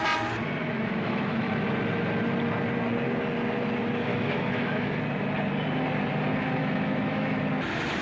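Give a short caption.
City street traffic: a steady rumble of car engines with car horns honking many times, some single longer blasts and some quick runs of short toots.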